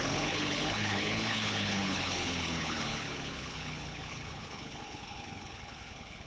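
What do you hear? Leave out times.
Motor scooter's small petrol engine being revved up and down a few times.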